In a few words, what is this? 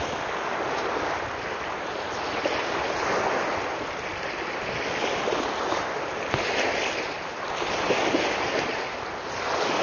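waves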